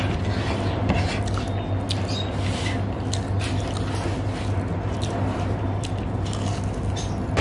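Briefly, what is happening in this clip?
Eating by hand: fingers squishing and mixing rice with poppy-seed paste and mashed potato on a plate, with chewing and wet mouth smacks. There are scattered short clicks over a steady low hum.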